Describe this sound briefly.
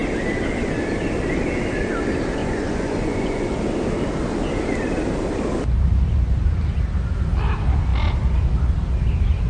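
Spliced nature-sound soundtrack that cuts abruptly between segments.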